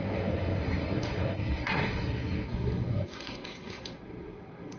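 A steady hum with one loud, sharp clunk about two seconds in. After it, a spoon breaks into the baked puff-pastry crust of a chicken pot pie, giving a few quick, crisp crunches and squishes.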